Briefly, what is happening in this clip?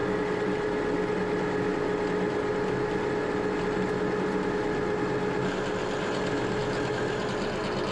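Metal lathe running and taking a turning cut along a metal bar under power feed, with a steady gear whine and cutting noise.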